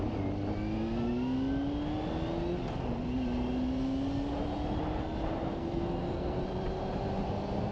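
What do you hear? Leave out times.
Honda Hornet CB600F inline-four engine heard from the rider's seat, pulling up through the gears with its pitch rising and dropping back at each upshift.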